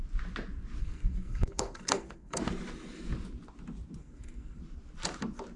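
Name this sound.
door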